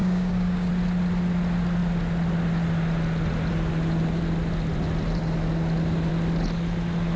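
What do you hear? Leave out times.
Honda CBR1000RR's inline-four engine running at a steady cruise, its pitch dipping and rising slightly a few times, with wind rushing over the microphone.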